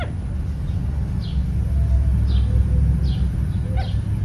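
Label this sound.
animal call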